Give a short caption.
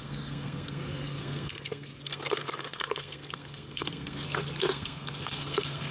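Light, irregular clicks and taps from a red plastic bucket holding live crabs and frogs as it is handled and the crabs move inside, over a steady low hum.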